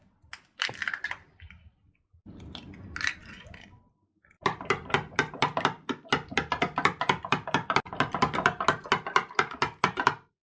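Eggs being broken into a ceramic bowl, with a few sharp cracks and taps, then beaten briskly with a spoon that clicks against the bowl about six times a second for several seconds before stopping.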